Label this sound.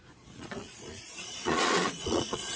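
torch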